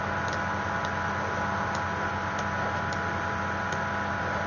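About five faint, sharp computer mouse clicks at irregular intervals over a low steady room hum, otherwise near silence.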